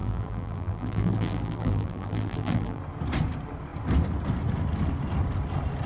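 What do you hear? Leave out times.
Mack MRU refuse truck with a McNeilus ZR automated side loader.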